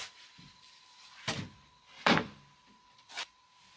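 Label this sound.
wood knocks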